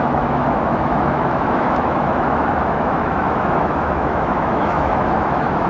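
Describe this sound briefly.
Steady roar of busy highway traffic.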